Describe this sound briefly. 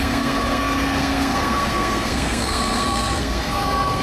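Steady rumbling background noise of a shipyard and harbour.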